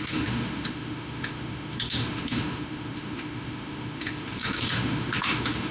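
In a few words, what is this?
book page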